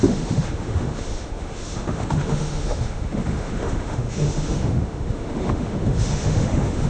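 Wind buffeting the microphone over the wash of choppy sea water and small waves, rising and falling in gusts.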